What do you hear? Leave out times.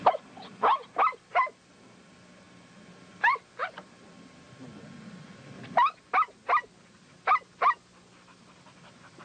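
A dog barking in short, high-pitched yips, some single and some in quick runs of two to four.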